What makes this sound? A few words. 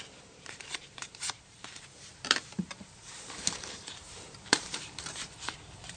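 card pack wrapper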